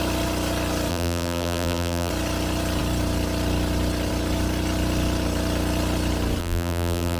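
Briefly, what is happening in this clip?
Engine of a ketinting, a small longtail river boat, running steadily and loud while under way, with a steady hum of several tones.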